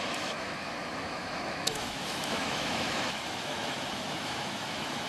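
Steady rushing noise of a tall twin waterfall's falling water, with two short clicks about one and a half and two seconds in.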